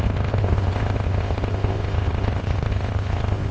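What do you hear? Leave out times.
New Holland T5050 tractor's four-cylinder diesel engine running steadily while driving, heard close to its exhaust stack.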